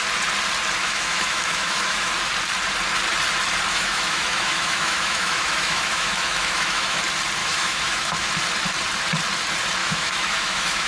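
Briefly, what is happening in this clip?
Stir-fry of glass noodles, mushrooms and meat sizzling steadily in a frying pan, with a few sharp clicks of the stirring utensil against the pan.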